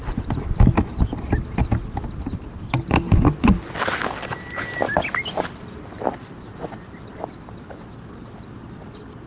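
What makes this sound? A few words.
footsteps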